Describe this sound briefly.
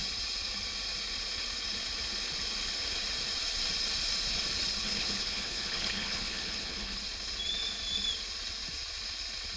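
BMW F 650 GS motorcycle riding along a dirt track, heard as a steady, even hiss without a clear engine note.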